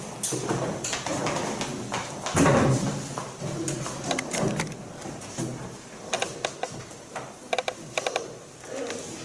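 A room full of people moving about: scattered knocks and clicks, with a cluster of sharper knocks past the middle, over faint rustling and low voices.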